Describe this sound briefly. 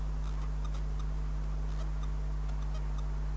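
MPCNC Z-axis stepper motors lowering the spindle slowly toward the touch plate during a G28 probing move, a steady low hum with faint scattered ticks.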